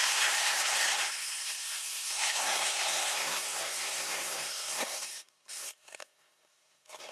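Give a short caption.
Makita cordless drill driving a Tonar hand ice auger through thick lake ice, the motor running flat out as the blades cut.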